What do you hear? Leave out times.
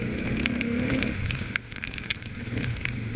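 Off-road race dirt bike engine revving up and down as the throttle is worked, with frequent clatter and knocks throughout.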